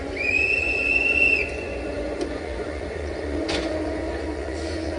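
One long blast of a railway staff member's hand whistle, about a second and a half long, giving the train its departure signal. Under it runs the steady hum of the idling 060-EA electric locomotive, and a short knock comes about two thirds of the way in.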